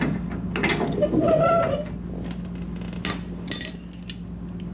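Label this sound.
ratchet wrench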